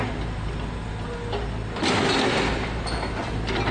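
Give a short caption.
Komatsu excavator's diesel engine running steadily.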